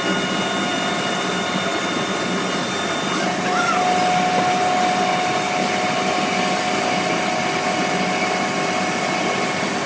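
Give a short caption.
A machine running steadily.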